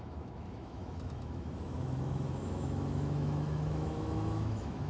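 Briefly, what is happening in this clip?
Toyota 3.4-litre V6 (5VZ-FE) with an aftermarket Flowmaster muffler running at highway speed, heard from inside the pickup's cab together with road noise.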